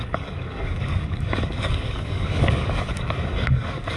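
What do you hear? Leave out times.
Sea kayak being paddled on choppy salt water: paddle blades dipping and splashing, water slapping and lapping against the hull, with wind rumbling on the microphone.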